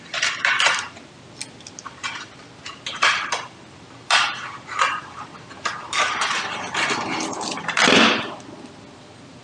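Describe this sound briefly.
Hands handling plastic and metal fuser parts of a Canon copier's fixing assembly, including the fixing film sleeve: irregular clicks, clatter and scraping rustles.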